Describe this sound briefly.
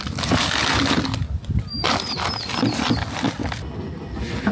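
Plastic food packaging rustling and crinkling as packs are pulled around inside a cooler.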